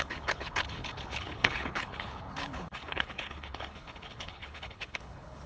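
Scissors snipping through a sheet of paper, a quick run of short, crisp snips that stops about four and a half seconds in, over a steady low background rumble.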